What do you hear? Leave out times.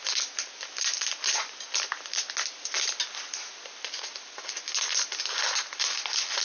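Packaging wrapper crinkling and crackling in irregular bursts as a pack of card sleeves is unwrapped by hand.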